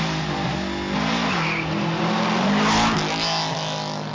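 Subaru Impreza WRX STI race car's turbocharged flat-four engine revving up and down repeatedly as the car passes close by, with tyres squealing. Loudest about two and a half seconds in.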